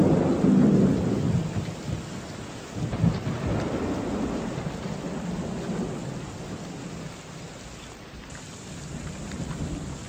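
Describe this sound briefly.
Thunderstorm: steady rain falling with rolling thunder.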